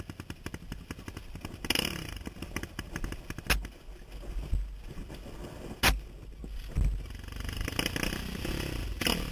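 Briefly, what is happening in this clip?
Dirt bike engine revving hard under throttle.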